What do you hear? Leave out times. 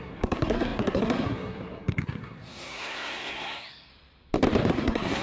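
Brothers Pyrotechnics 'The Big Show' Category 3 combination Roman candle firing.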